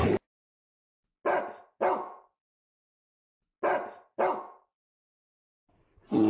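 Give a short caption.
A string of separate animal calls cut together, with sudden silences between them.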